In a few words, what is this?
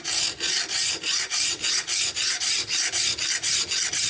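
hand file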